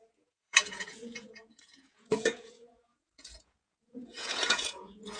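Metal exhaust pipe clinking and scraping as it is worked into position under a car, in a few separate bursts with a sharp knock about two seconds in.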